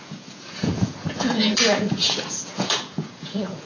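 Two sharp clicks about a second apart, near the middle: a plastic mini hockey stick hitting a small plastic ball in a knee-hockey game. Faint, low voices murmur underneath.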